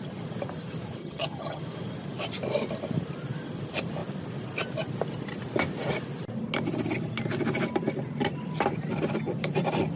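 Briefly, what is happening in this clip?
Timber being marked out by hand: a pencil scratching lines on the wood, a tape measure and steel rule sliding and tapping on the board, and a wooden marking gauge scraping along its edge. Light scraping throughout, with scattered sharp taps.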